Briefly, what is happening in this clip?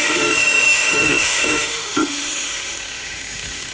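Angle grinder grinding a weld off a steel bracket, a loud whine with grinding hiss that dips in pitch each time the disc bites.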